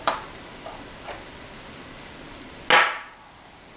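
A go stone snapped down onto a wooden go board: one sharp click with a short ring, about three seconds in. Before it come a few soft clicks of stones being handled.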